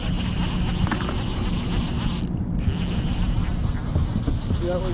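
Fishing reel being cranked steadily as a hooked coho salmon is reeled in.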